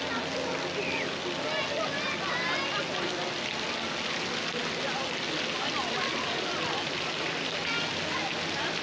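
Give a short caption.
Steady splashing and running water from a splash ride's pool and water jets, with many distant voices of riders and onlookers calling out.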